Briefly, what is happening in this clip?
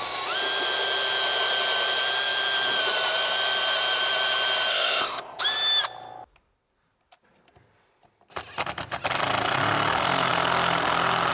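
Cordless drill boring into timber in three long runs. The first two carry a steady high whine from the motor.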